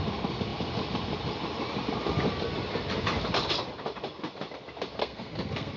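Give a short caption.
Train running along the line, heard from inside the coach: a steady rumble of wheels on rail with clickety-clack and a few sharper knocks as the wheels cross rail joints.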